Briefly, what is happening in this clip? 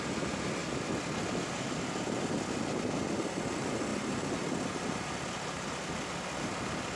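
Strong wind buffeting the microphone of a moving vehicle, swelling in gusts, over the steady running of its engine and tyres on fresh asphalt.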